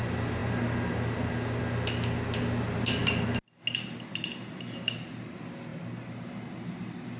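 Light clinks of tableware, a few sharp taps in quick succession, over a steady low hum. A little under halfway through the hum cuts out abruptly and a few more clinks follow over a quieter background.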